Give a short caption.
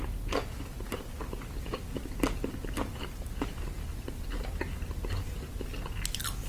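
A person biting into and chewing a mouthful of thin-crust pizza close to the microphone, with many small irregular clicks throughout.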